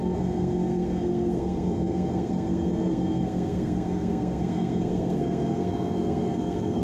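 Passenger train running steadily, heard from inside the carriage: a constant rumble with several steady hum tones held throughout.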